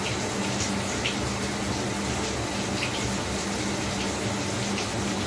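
Shower running steadily: an even hiss of falling spray with a few small splashes scattered through it and a faint low hum underneath.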